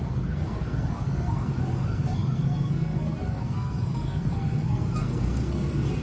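Emergency-vehicle siren in a fast yelp, a rising wail repeating about twice a second, over the steady rumble of motorcycle and traffic engines.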